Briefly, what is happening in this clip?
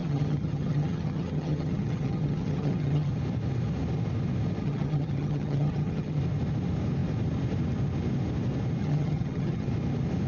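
Cabin noise of an Embraer E190 in its climb after takeoff: a steady, loud low rumble from the wing-mounted GE CF34-10E turbofans, with faint steady engine whine tones above it.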